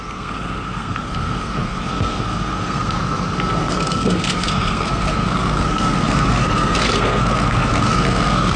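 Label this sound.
camera shutter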